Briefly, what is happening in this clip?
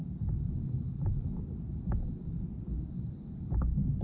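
Water sloshing and knocking low against a plastic fishing kayak's hull, with scattered light clicks and knocks throughout.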